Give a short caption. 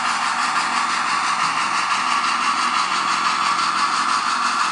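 Diesel engine sound from the DCC sound decoders of 00 gauge model locomotives, played through their small onboard speakers.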